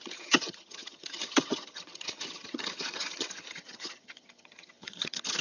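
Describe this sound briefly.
Plastic wrapping crinkling and rustling in irregular handfuls as a small subwoofer is worked out of it by hand.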